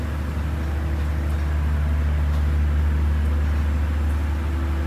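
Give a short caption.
Steady low machinery hum aboard a dinner-cruise dhow, a loud even rumble with faint constant tones above it, typical of the boat's engine or generator running.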